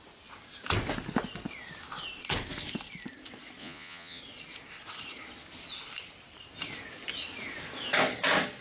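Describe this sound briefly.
Steel diagonal side cutters clicking and snipping at the wires of a steering-wheel horn switch, with scattered small metal tool clinks.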